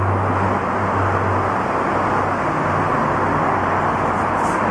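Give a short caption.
Light-rail tram running, a steady rumble of wheels on rail and drive noise heard from inside the passenger car, with a few brief breaks.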